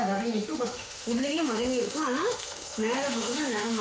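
Mostly a woman's voice talking, with short breaks about a second in and near three seconds, over a steady hiss of small white onions frying in oil in a pot.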